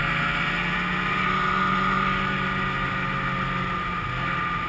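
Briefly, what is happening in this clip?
Ski-Doo Grand Touring snowmobile's two-stroke engine running at trail speed, heard from on the sled, its pitch rising and falling with the throttle over wind and track noise. Three sharp thumps.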